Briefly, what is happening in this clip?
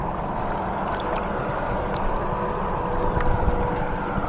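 A brown trout splashing in a landing net held in shallow river water.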